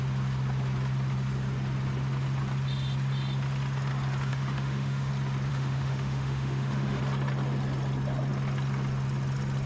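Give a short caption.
A miniature park railway train's engine running with a steady low hum that does not change in pitch, plus the noise of the ride.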